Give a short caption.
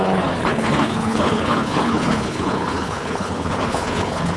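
BME 110cc two-stroke gas engine of a giant-scale radio-control Yak 55SP aerobatic plane in flight.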